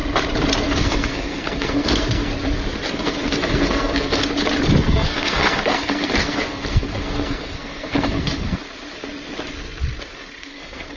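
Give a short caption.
Mountain bike ridden fast down a dirt singletrack: the tyres rumble, the bike rattles with sharp knocks over bumps, and wind buffets the microphone.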